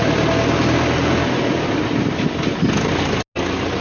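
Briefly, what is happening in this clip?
Massey Ferguson 275 tractor's four-cylinder diesel engine running steadily as it works.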